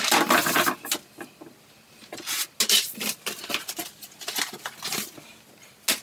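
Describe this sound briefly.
A sheet of printer paper handled and rustled by hand, with scattered light clicks and taps.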